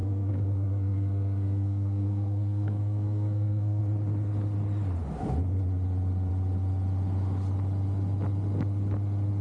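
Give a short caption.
Motorcycle engine running at road speed, its note climbing slowly.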